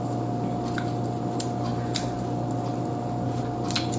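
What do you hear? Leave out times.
Blue crab shell being cracked and picked apart by hand: small scattered snaps and clicks, about ten of them, spread irregularly over a faint steady hum.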